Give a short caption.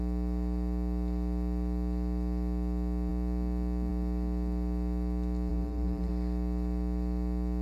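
Steady electrical mains hum, a buzzy drone with a ladder of overtones, running unchanged.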